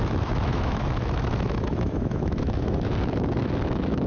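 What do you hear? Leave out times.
Honda CRF450RL's single-cylinder four-stroke engine running hard under load, with wind noise on the helmet microphone.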